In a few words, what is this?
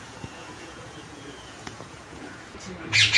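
parrot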